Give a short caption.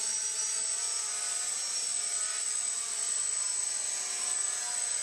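Quadcopter's four MT2213 1100 kV brushless motors and propellers buzzing in flight, the pitch wavering slightly as the throttle shifts, with a steady high whine over it.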